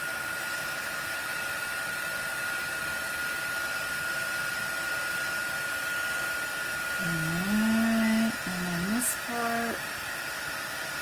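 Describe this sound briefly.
Stampin' Up! embossing heat tool blowing hot air steadily, with a thin high whine over the rush of air, melting white embossing powder on cardstock.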